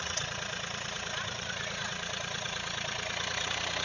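Tractor's diesel engine running steadily at a low, even speed.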